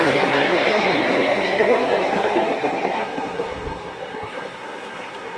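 Small rocky river running over stones: a steady rush of water that falls noticeably quieter about four seconds in.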